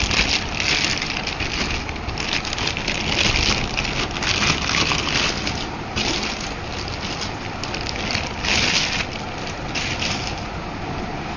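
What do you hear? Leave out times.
Plastic packaging crinkling and rustling in irregular bursts, with cardboard scraping, as a mixer grinder is handled in its box and unwrapped.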